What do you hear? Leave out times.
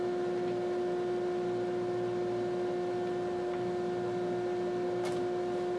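A workshop dust collector, switched on by remote, spins up with a rising whine and settles into a steady hum.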